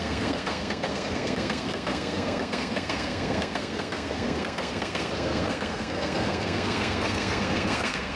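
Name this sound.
freight train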